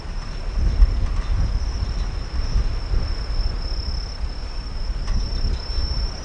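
Insects chirring in a steady high-pitched drone, over an uneven low rumble.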